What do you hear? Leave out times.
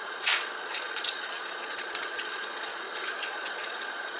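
A bouillon cube's wrapper being picked open by hand: faint scattered crinkles and ticks.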